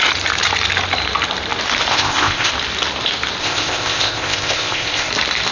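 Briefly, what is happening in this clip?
Food sizzling in a pan while being stirred: a steady crackle, with frequent small clicks and clinks of a metal utensil against the pan.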